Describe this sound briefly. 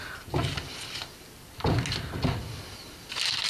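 Wooden glass-paned sliding door rattling and knocking in three bursts as a baby slaps and shakes it.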